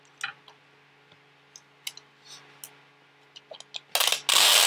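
Plastic protective wrap being peeled off an iPad mini: scattered small crinkles and clicks, then a loud rip for about a second near the end.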